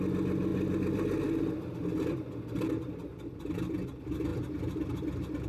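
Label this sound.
truck engine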